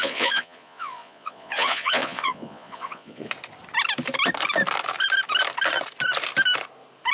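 A dog whining and yelping in a string of short, high-pitched cries, some sliding down in pitch.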